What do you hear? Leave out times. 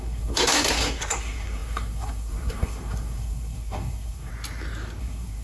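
Scattered light clicks and taps of ATV parts and hardware being handled.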